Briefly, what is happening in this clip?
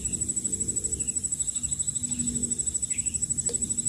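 Outdoor ambience.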